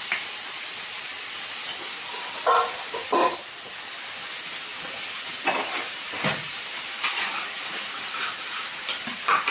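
Metal kitchenware knocking against a metal baking tray: two sharp ringing knocks about two and a half seconds in, then lighter clinks and taps. Under them runs a steady low sizzling hiss.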